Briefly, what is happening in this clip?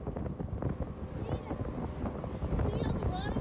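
Motorboat engine running underway, with wind buffeting the microphone and water rushing past the hull.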